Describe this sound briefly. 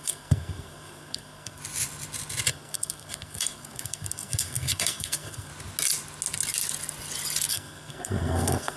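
Metal pry tool clicking and scraping against the glass and frame of a Huawei Mate 8 as its heated, cracked display module is prised loose.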